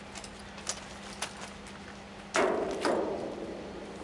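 Two sudden loud thumps about half a second apart, a little past halfway, each trailing off over about a second. A steady low hum and scattered light clicks run underneath.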